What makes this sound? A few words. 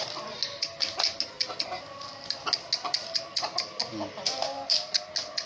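rooster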